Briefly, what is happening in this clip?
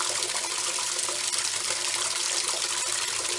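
Water pouring steadily into a bucket, an unbroken splashing rush.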